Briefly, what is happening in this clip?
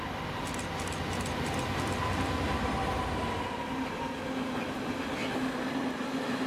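Class 66 diesel freight locomotive approaching and passing.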